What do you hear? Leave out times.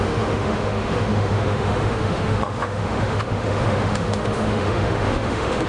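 Steady rumbling background noise with a low hum running under the microphone.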